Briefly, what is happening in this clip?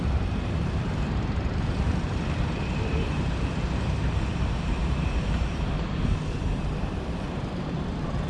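Steady city street traffic noise with a low rumble.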